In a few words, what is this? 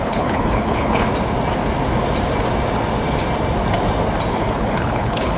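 diesel locomotive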